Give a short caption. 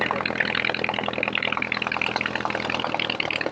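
de Havilland Tiger Moth's Gipsy Major four-cylinder inverted engine running at low power as the biplane taxis. It gives a low, steady hum with a rapid, uneven crackle of ticks and pops on top.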